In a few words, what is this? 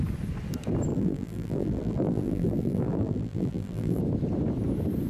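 wind noise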